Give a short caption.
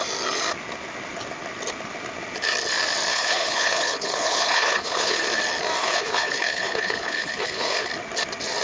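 Wood-turning chisel cutting a spinning wooden table leg on a lathe: a continuous scraping that swells and eases as the tool is worked along the piece.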